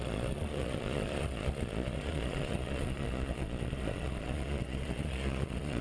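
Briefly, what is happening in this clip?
Go-kart engine at racing speed, heard from onboard the kart. Its pitch rises and falls as the driver accelerates and lifts through the corners.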